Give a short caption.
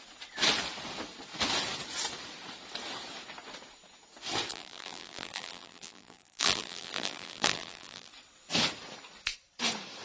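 Large leaves and undergrowth rustling and crackling as someone pushes through dense vegetation, with frequent sharp snaps of stems and stalks.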